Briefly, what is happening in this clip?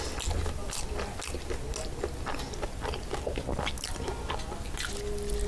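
Close-up eating sounds.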